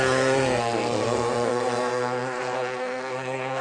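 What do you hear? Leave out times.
Shallow-water racing boat engines running hard at high revs, their pitch rising and falling as they are throttled.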